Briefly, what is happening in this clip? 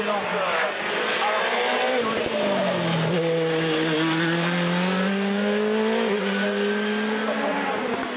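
Mercedes-engined Dallara Formula 3 single-seaters at full throttle up a hill climb. The engine note repeatedly rises in pitch through each gear and drops at each upshift.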